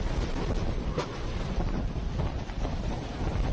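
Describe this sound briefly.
Storm wind and driving rain blowing hard, buffeting the phone's microphone, with a few sharp knocks.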